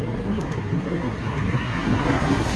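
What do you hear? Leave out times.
Cars driving past on a wet road, their tyres hissing on the wet asphalt. Each pass swells and fades.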